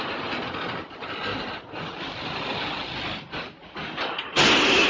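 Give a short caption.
A bundle of long steel construction beams scraping and grinding as it slides off the tilted bed of a truck during unloading.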